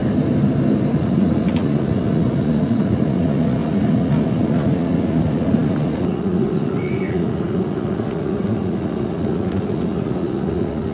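LPG gas burner under a large aluminium cooking pot, burning steadily with a constant low rushing noise that holds the same level throughout.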